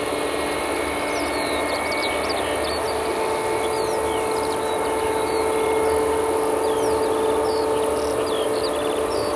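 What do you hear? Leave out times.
Boeing 757-300's jet engines at taxi idle: a steady hum with a few held tones that swell a little at times. Under it runs a constant high chirring of insects, with short bird calls now and then.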